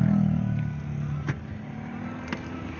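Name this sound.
vehicle engine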